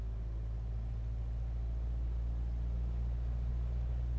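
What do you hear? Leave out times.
Steady, deep drone of the Lockheed Super Constellation's four Wright R-3350 radial piston engines and propellers in cruise, heard from inside the cockpit.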